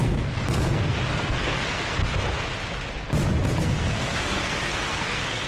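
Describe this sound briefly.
Daytime fireworks.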